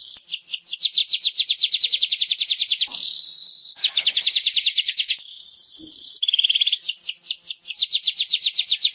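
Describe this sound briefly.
Weaver (burung manyar) singing.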